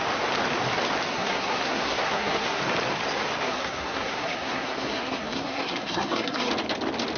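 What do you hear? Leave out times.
Hailstorm: hail and heavy rain pelting down as a dense, steady hiss.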